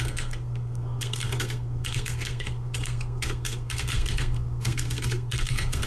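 Typing on a computer keyboard: irregular runs of quick keystrokes, with a steady low hum underneath.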